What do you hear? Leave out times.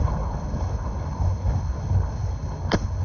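Steady low wind rumble on the microphone with a few faint bird chirps.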